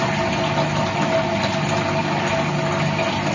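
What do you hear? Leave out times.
Small aquarium water pump or filter running steadily with a faint hum, water trickling and splashing back into a shallow turtle tank.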